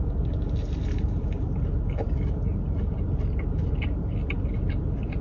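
A person biting into a Spam biscuit and chewing it with the mouth closed: faint scattered wet clicks over a steady low hum.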